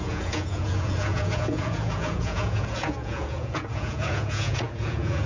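Handfuls of wet raw meat pieces dropped and pressed into a large aluminium cooking pot, making about five short slaps and knocks against the metal over a steady low hum.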